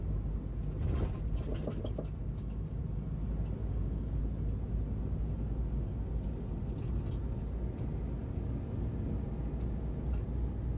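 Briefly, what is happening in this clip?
Steady low rumble of a large vehicle's engine and tyres heard from inside the cab while driving.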